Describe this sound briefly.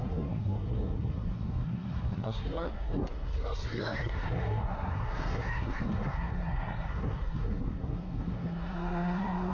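Wind buffeting the microphone.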